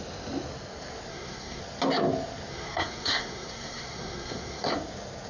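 Beef mince and mushrooms frying in a hot pan with a faint steady sizzle, stirred with a utensil that knocks and scrapes against the pan in a series of short clatters, the loudest about two seconds in.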